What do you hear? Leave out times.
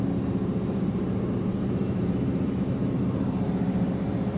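Vessel's diesel engine running steadily, a deep even drone with no change in pitch.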